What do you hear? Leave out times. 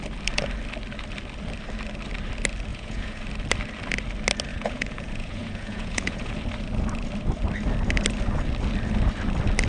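Mountain bike rolling fast down a loose gravel track: a steady rumble of tyres on stones with wind on the microphone, and frequent sharp clicks and rattles as the bike hits bumps.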